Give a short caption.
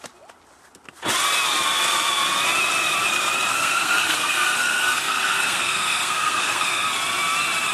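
Peg Perego John Deere Gator 6x4 ride-on toy's electric drive motors and gearboxes whining steadily as it drives over snow, the pitch wavering slightly.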